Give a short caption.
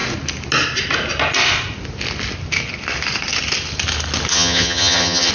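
A rubber balloon handled and squeezed over a glass dish of slime, with crinkling noises and a few sharp clicks.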